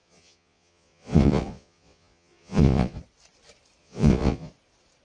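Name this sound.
rug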